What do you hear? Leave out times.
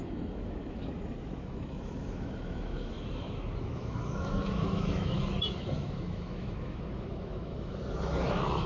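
Road traffic.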